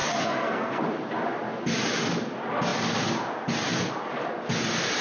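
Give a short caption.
Spray gun hissing as sprayplast, a sprayable plaster, is sprayed onto a wall.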